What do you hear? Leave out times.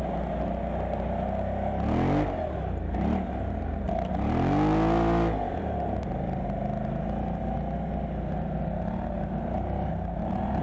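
Quad bike (ATV) engine running steadily, heard from the rider's seat on a muddy trail.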